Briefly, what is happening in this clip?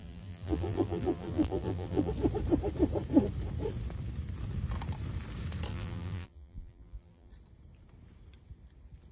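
Wood campfire crackling and popping, with sausages roasting over the flames. It grows louder and busier.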